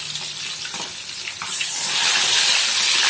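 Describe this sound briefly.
Fish deep-frying in hot oil in a wok, a loud steady sizzle.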